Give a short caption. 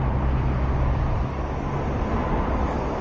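Steady city road traffic heard from a moving bicycle.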